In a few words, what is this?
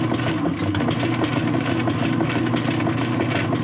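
washing machine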